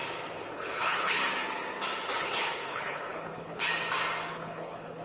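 Pliers bending and knocking a thin metal scale pointer against the sawmill's steel frame. A few sharp metallic clinks, each ringing briefly, come in clusters at the start, about half a second in and about three and a half seconds in, over a steady low hum.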